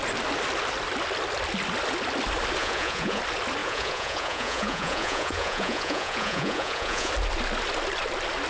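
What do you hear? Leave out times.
Steady rush of a flowing river.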